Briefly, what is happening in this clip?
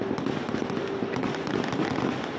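Display fireworks shells bursting in a continuous barrage.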